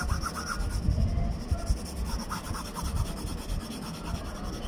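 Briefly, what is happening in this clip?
Pencil shading on paper: the graphite point rubbing steadily back and forth over the drawing.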